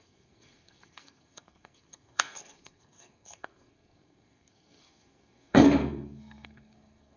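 Steel parts of a pneumatic drill being handled during disassembly: a few sharp metal clicks and scrapes, then one loud metal clang about six seconds in that keeps ringing for over a second as it dies away.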